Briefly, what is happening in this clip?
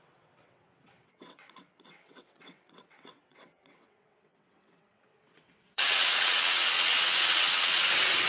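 Wood being worked: light tapping and scraping.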